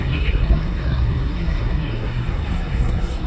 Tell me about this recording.
early morning, traffic sound, birds call, Old community after the demolition of the open space, Binaural recordings, Sony PCM D100+ Soundman OKM II